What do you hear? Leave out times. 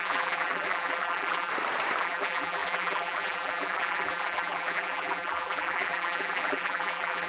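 Audience applauding.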